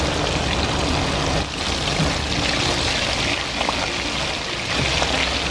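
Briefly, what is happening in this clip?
Breaded chicken pieces deep-frying in hot oil in a wok: a dense, steady sizzle and crackle of bubbling oil.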